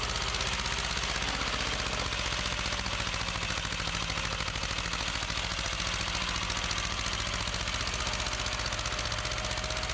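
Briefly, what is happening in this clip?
Small two-cylinder diesel tractor engine running steadily under load, pulling a mounted plough through the soil.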